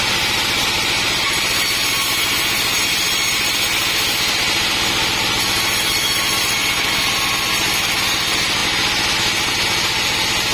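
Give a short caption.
Homemade band sawmill running steadily, its engine drone and the blade's noise continuous while planks are fed through for resawing.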